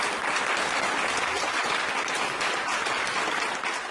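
Applause, many hands clapping, fading out near the end.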